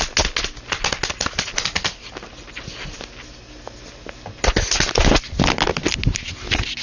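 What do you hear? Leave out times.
Handling noise from a phone's microphone as it and the plush toys are moved about: scattered clicks and knocks, a quieter spell.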